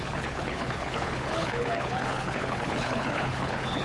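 Running footsteps: many pairs of running shoes slapping on asphalt as a group of runners passes, with faint voices and a steady low hum in the background.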